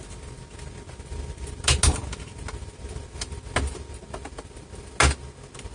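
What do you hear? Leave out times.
Plastic retaining clips of a Lenovo Ideapad 330-17IKB laptop's bottom case snapping loose as a thin knife pries along the side seam.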